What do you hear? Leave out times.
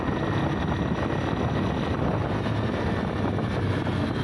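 Motorcycle being ridden at a steady speed: the engine runs evenly under a constant rush of wind noise.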